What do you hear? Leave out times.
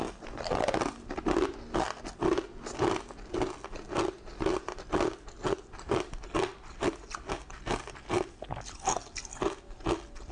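Close-up crunching and chewing of green powder-coated ice cubes: dense, sharp crackly crunches as the ice breaks between the teeth, with runs of steady rhythmic chewing.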